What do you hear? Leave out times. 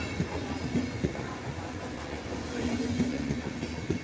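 A DB class 101 electric locomotive and its Intercity coaches rolling past at low speed. The wheels clack steadily over the rail joints, with a few brief squeals now and then.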